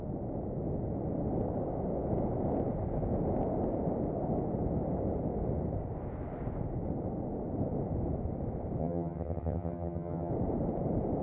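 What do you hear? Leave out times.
Wind rushing over the nose-mounted camera of a radio-controlled MDM-1 Fox model glider gliding with its propeller folded.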